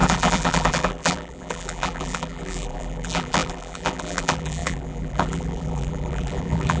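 Two metal spatulas striking and scraping ice cream mixed with fried durian pieces on the steel cold plate of a rolled-ice-cream pan: a fast run of clicking chops in the first second, then scattered taps and scrapes as the mix is spread thin. A low steady hum grows louder over the last couple of seconds.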